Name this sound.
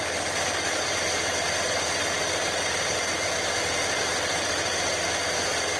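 milling machine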